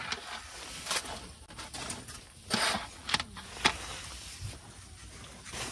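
A flexible mat being handled and laid flat on a wooden camp table: a few light taps and clicks with a short rustle partway through.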